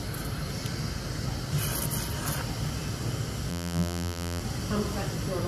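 Operating-theatre background: a steady low hum under an even hiss, with a brief louder hiss about one and a half seconds in and faint murmured voices near the end.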